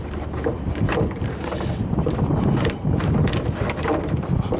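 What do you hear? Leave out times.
Ratchet chain binder being cranked tight on a tie-down chain: irregular ratchet clicks and clanks of steel chain against the steel trailer deck, with wind buffeting the microphone.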